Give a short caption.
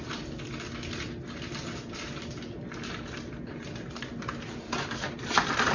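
Chicken broth being poured and slid out of plastic zip-top bags into an Instant Pot's stainless inner pot: liquid splashing, with plastic bags crinkling and being handled.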